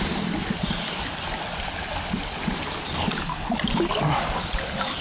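Creek water lapping and gurgling around a kayak hull as it drifts downstream, with a cluster of small splashes and drips about three to four seconds in.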